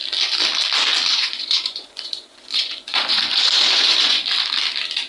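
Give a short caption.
Clear plastic bag of soil crinkling as hands squeeze and work at it, in three spells of rustling with short pauses between.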